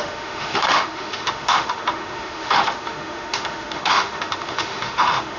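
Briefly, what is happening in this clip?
Irregular dry plastic clicks and snaps, a few sharper than the rest, as a loose acrylic sheet is pressed and worked back into the groove of a cheap composite picture frame.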